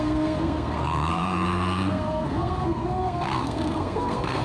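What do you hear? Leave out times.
Several motocross dirt bikes riding the track, their engines revving up and down.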